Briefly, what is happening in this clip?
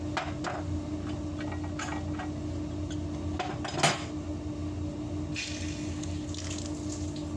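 Metal pipe fittings and valves being handled and worked on, giving scattered metallic clinks and knocks.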